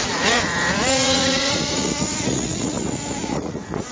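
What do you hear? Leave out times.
Radio-controlled car's motor whining in several runs, its pitch rising and falling as it is throttled up and eased off, with short breaks between runs.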